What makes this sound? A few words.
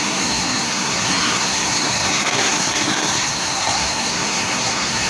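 food processor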